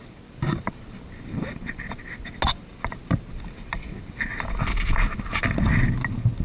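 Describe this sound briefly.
Handling noise from a GoPro HD Hero2 in its housing on a forearm strap mount: the strap and housing rub against the arm and clothing, with several sharp knocks and clicks.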